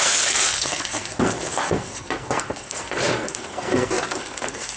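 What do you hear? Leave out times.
Plastic packaging crinkling and rustling as it is handled, with many small clicks.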